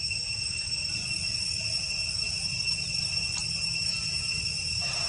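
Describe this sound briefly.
Steady, unbroken high-pitched drone of insects, held on a few fixed pitches, over a low steady rumble.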